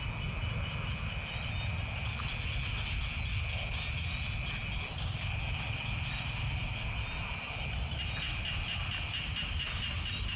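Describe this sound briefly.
Evening chorus of crickets and other insects: steady high-pitched trilling, with several overlapping, rapidly pulsing trills coming and going, over a faint low rumble.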